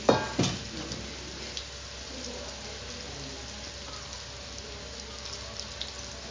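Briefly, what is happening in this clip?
Wonton-wrapped dumplings deep-frying in hot oil in a steel wok, a steady sizzle.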